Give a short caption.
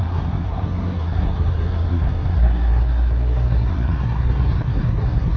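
Inside a semi truck's cab at highway cruise: a steady low diesel engine drone under tyre and road noise.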